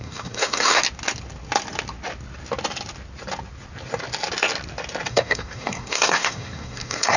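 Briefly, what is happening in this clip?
Alaskan malamute chewing and gnawing on a raw meaty bone: irregular crunches and clicks of teeth on bone and meat, coming in short clusters.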